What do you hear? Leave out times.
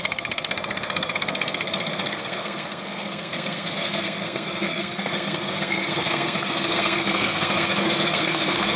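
Tractor engine running under load while its front-mounted reaper cuts through standing cane: loud, steady mechanical noise. A faint whine rises slowly.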